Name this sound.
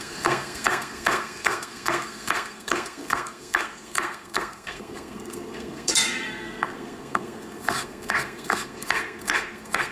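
knife chopping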